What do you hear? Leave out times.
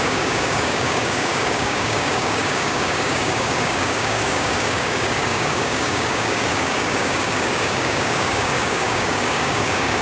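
Heavy rain falling steadily on a tin roof, a dense even hiss at a constant level.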